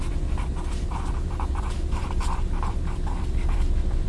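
Felt-tip marker writing on a paper pad: a faint run of short strokes, several a second, as words are written out, over a steady low hum.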